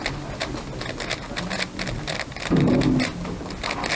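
MoFang GE Thunderclap 3x3 speedcube being turned quickly with one hand: a fast, uneven run of light plastic clicks as the layers snap round.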